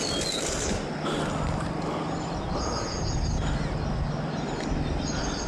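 Outdoor riverside ambience: a steady low background noise, with faint high chirps twice, about three seconds in and again near the end.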